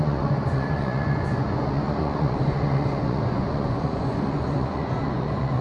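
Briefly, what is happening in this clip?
Vertical wind tunnel running: the steady rush of air driven by its fans.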